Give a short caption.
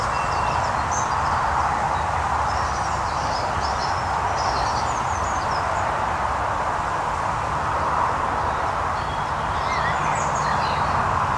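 Outdoor ambience: birds chirping and trilling over a steady background noise and a low hum, with four sharp clicks spread through.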